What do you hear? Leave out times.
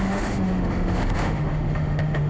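A VW Golf Mk2 autocross car's engine heard from inside the cabin at race pace, very loud. The revs drop and climb again and again as the driver lifts off, changes gear and accelerates, with the pitch stepping at the gearchanges.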